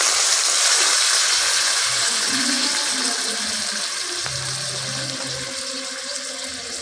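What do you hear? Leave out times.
Potato pieces with tomato and green chilli sizzling in hot oil in a kadai, stirred with a metal spatula.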